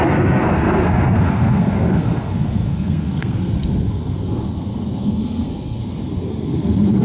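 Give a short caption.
Blue Angels jet flying over.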